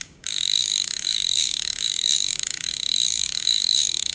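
Star drag of a Daido King Predator XL 400L baitcasting reel being turned, its drag clicker giving a fast, steady run of clicks that starts about half a second in; it sounds fairly loud.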